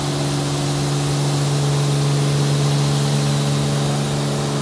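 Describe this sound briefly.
Stargate S6 automatic rollover car wash running: a steady hiss of water spray over the machine's steady electric hum.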